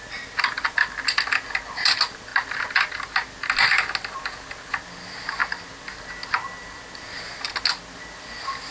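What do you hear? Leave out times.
Computer keyboard keys tapped in irregular clusters of sharp clicks, a few louder strikes among them.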